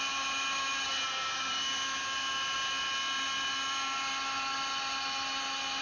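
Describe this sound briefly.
Proxxon MF 70 CNC mini mill running its spindle, a steady high whine made of several tones, as a small end mill cuts a shim out of thin drinks-can aluminium.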